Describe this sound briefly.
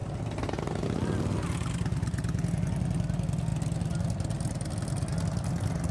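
Several motorcycle engines idling and running together, a steady low rumble that holds throughout; tagged as Harley-Davidsons, likely big V-twins.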